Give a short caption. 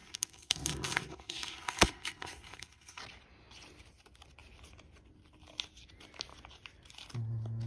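Paper sticker-pack wrapper being torn open by hand.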